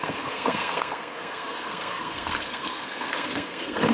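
Two RC rock crawler trucks, a Traxxas TRX-4 Sport and a Red Cat Everest Pro Gen 7, driving over rock, their small electric motors and gears whirring with a faint whine that wavers with the throttle, over a steady rush of creek water, with a few light clicks.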